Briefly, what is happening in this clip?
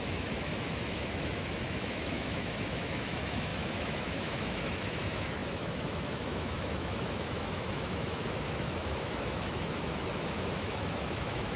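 Flood-swollen creek rushing through rapids after heavy rain: a steady, unbroken noise of fast-moving water.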